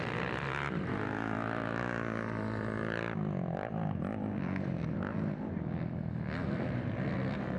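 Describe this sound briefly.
Several motocross dirt bike engines running on the track at once, revving up and down as the riders accelerate and back off.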